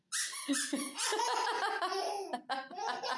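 A four-month-old baby laughing hard: starting about half a second in, a long run of high-pitched laughter that breaks into quick, short laughs near the end.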